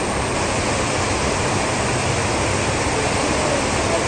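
Steady rush of water running through stacked fish-egg incubator trays, an even hiss that does not change.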